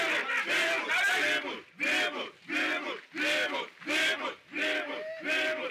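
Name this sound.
crowd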